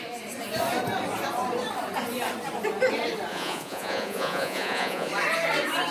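Many people talking at once, indistinct chatter in a large room, coming in abruptly out of silence.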